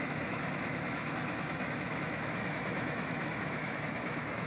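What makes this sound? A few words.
tractor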